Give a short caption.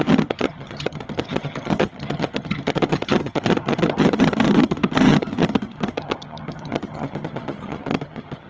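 Aerial fireworks display with shell bursts and ground fountains.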